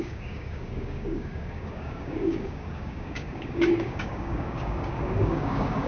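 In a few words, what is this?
dove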